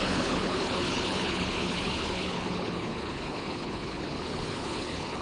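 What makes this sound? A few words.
bus engine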